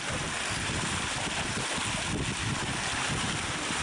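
Wind buffeting the microphone hard over the steady rush and hiss of water streaming past a Hobie Tiger catamaran's hull under sail.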